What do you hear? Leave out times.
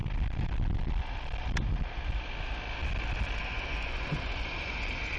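Compact tractor with a front snow-plow blade running as it pushes through snow, its engine heard under heavy wind buffeting on the microphone.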